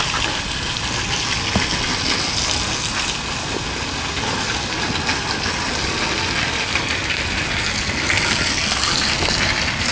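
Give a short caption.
Wind buffeting the microphone over a steady rustling hiss, with a few faint clicks.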